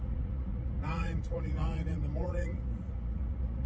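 Steady low road and engine drone inside the cabin of a moving car, with a man's voice talking over it for a couple of seconds about a second in.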